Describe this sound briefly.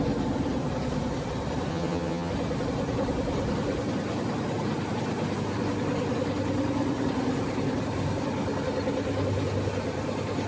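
Baby diaper production machine running: a steady mechanical hum with a dense, fast clatter of its moving parts, unbroken throughout.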